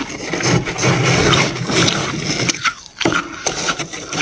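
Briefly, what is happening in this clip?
Dry, flaky freezer frost crunching as it is eaten: a dense, irregular run of crackly crunches.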